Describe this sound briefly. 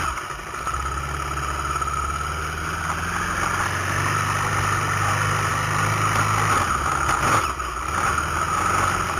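Honda TRX700XX ATV's single-cylinder four-stroke engine running at low speed on a rocky trail crawl.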